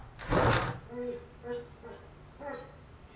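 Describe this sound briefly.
A dog barking.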